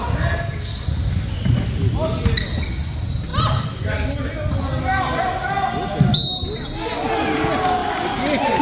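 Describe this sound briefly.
Basketball game sounds in a gymnasium: a basketball bouncing on the hardwood court amid the indistinct voices of players and spectators.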